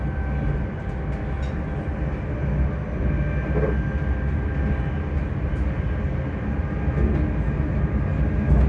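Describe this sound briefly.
ScotRail Class 385 electric multiple unit heard from inside the carriage: traction motors whine in several thin tones that drift slowly in pitch, over the steady rumble of the train running on the rails.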